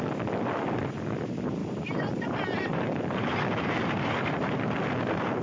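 Wind buffeting the phone's microphone: a loud, steady rushing rumble that cuts off suddenly at the end, with faint voices underneath.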